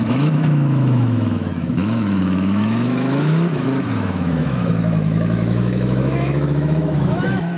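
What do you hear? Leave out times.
Off-road trial 4x4 special's engine revving hard under load as it climbs over rocks, the pitch rising and falling repeatedly as the throttle is blipped on and off.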